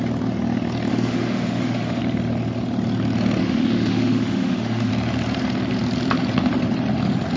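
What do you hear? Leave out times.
P-51 Mustang's Merlin V-12 engine running steadily with the propeller turning, heard close up as a low drone.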